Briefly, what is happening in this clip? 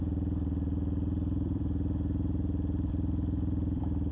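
Yamaha Raptor 700R's single-cylinder four-stroke engine, fitted with a full CT Racing aftermarket exhaust, idling steadily.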